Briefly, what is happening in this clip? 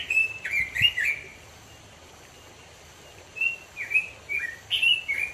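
Red-billed leiothrix (Pekin robin) singing: six quick warbling phrases of clear notes that jump up and down in pitch.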